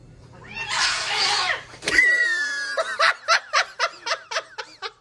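A person laughing hard, a run of short ha-ha bursts about four a second that fade away. Before it, about a second in, comes a loud hissing rush and then a short high cry that falls in pitch.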